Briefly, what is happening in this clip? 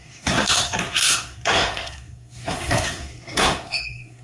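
A closet door being handled and opened: a brief metallic ring.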